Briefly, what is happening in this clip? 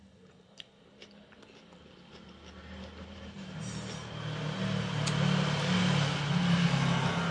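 Cutlery clinks against a plate a few times.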